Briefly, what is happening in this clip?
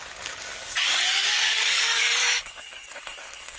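Stick (arc) welding of a steel gate hinge.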